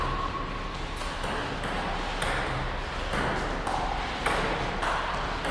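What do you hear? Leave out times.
Table tennis ball clicking back and forth between the paddles and the table in a rally, a long run of quick sharp ticks.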